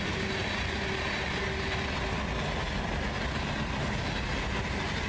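Freight cars of a CSX mixed freight train rolling past, a steady noise of steel wheels on the rails.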